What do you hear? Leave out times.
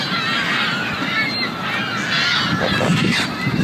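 Many short honking bird calls, overlapping and going on throughout.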